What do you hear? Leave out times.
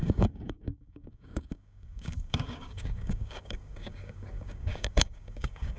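Irregular clicks, taps and scrapes of a GoPro camera being handled and snapped into its frame on a handlebar mount.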